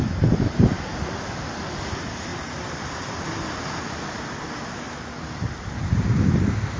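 Sea surf breaking and washing over rocks, with wind buffeting the microphone in low gusts about half a second in and again near the end.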